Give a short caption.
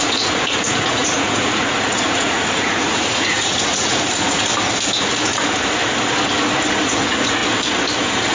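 Egg-and-crumb-coated sabudana and potato cutlets shallow-frying in hot oil in a frying pan on a low flame.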